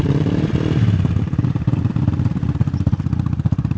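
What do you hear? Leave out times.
Yamaha Raptor 350 quad's single-cylinder four-stroke engine running under load while wading through a shallow stream, its pitch rising and falling as the throttle opens and closes, with water splashing around the wheels.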